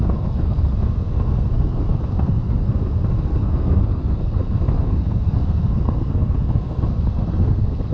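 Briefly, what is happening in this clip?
Steady wind rushing over the microphone of a hang glider's wing-mounted camera in flight, with a faint steady high tone running underneath.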